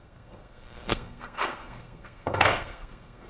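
Bottom bracket reaming tool handled against an aluminum bike frame's shell as it is taken off: a sharp metallic click about a second in and a louder clunk about two and a half seconds in.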